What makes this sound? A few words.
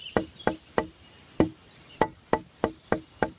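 clicking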